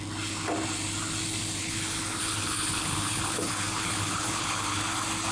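Steady blowing hiss of a hot-air rework gun heating the solder to free a Zener diode from a circuit board, with a light click about half a second in.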